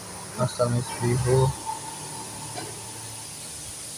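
A person's voice, a few quiet words or murmurs about half a second to two seconds in, over a faint steady high-pitched background hiss.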